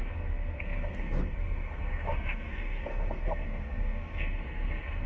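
Liebherr LTM mobile crane's diesel engine running steadily, a continuous low rumble heard from inside the operator's cab.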